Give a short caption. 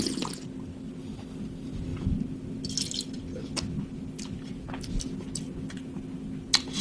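Wine tasting in the mouth.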